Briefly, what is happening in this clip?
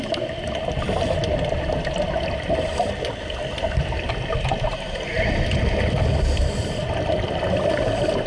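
Underwater sound picked up by a GoPro in its waterproof housing: a steady hum under a wash of water noise.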